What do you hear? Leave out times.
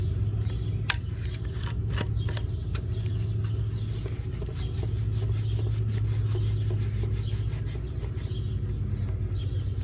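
Plastic rubbing and scraping as threaded stepped hose fittings and their union nuts are screwed onto the ports of a pond UV filter.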